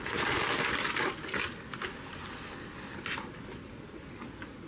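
Paper rustling and crinkling as sheets are handled by hand, a run of crinkles in the first two seconds and a couple of short ones after.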